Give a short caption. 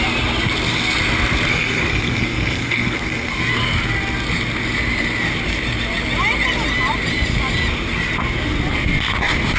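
Steady wind-and-sea noise on the open deck of a moving cruise ship, over a low steady hum and faint passenger chatter.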